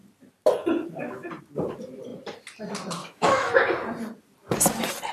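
Indistinct voices close to a courtroom microphone, broken by coughing: a noisy cough about three seconds in and a louder, sharper one near the end.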